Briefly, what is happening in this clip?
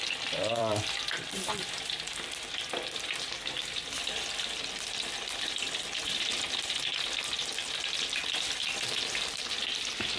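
Beef pieces sizzling and crackling as they fry in hot oil in an aluminium wok, a steady dense crackle throughout.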